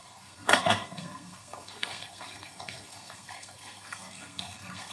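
Ginger-garlic paste and chopped onions sizzling in hot oil in a non-stick kadhai, with a spatula stirring and scraping through them; a louder clatter of the spatula against the pan comes just under a second in.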